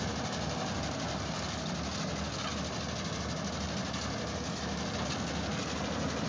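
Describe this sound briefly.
Tractor-mounted maize harvester running steadily while cutting and threshing standing maize: continuous engine and machinery noise that holds at an even level.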